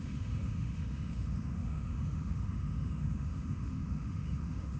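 Steady low rumble with a faint, thin high-pitched tone held steady above it.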